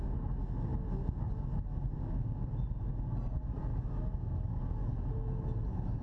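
Baja powerboat under way at a steady speed: its engine runs at an even low rumble under a constant rushing noise of wind and water.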